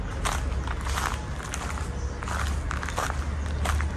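Footsteps of a person walking at an even pace, about one step every two-thirds of a second, over a steady low rumble.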